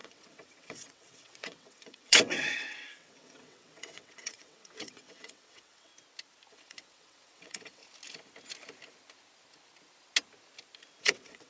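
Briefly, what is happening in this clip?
Plastic and metal parts of a 1991 Ford F-150 steering column clicking and rattling as they are fitted by hand, with keys jangling on their ring in the ignition lock.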